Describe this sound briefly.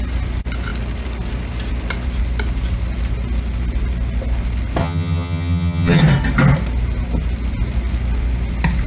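Wooden spatula stirring and tossing vegetables in a wok while they sizzle faintly over the heat, with scattered scrapes and knocks against the pan.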